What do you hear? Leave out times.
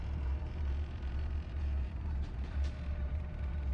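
A vehicle engine running steadily with a heavy low rumble.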